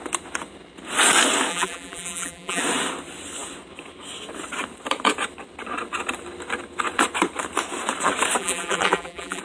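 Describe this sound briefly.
Cardboard product box being handled on a table and slit open with a hobby knife: irregular taps, scrapes and rustles.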